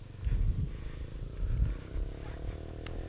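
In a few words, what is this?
vehicle engine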